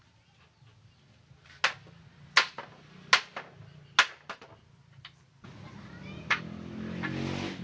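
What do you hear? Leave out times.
Hammer blows on a wooden frame as it is nailed together.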